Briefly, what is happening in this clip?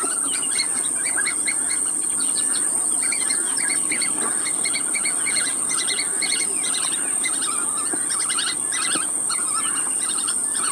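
Small fish thrashing and splashing in the shallow water of a drawn-in net, heard as quick crackling splashes, over birds chirping and a steady high-pitched whine.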